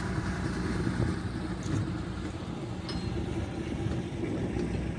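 Diesel engine of the Hunslet narrow-gauge locomotive NCB 'Linby' running with a steady low rumble as it pulls a passenger coach away along the track.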